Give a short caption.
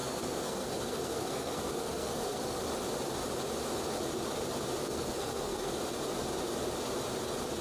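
Steady jet engine drone and rushing air of an aircraft in flight, heard from aboard the filming aircraft.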